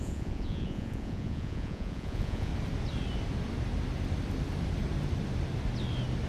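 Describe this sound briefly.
Wind buffeting the microphone over a rushing river current, a steady rumbling hiss.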